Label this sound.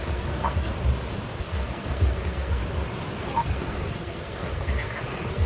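duck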